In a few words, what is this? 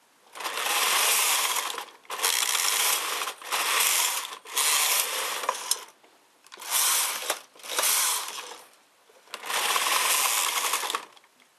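knitting machine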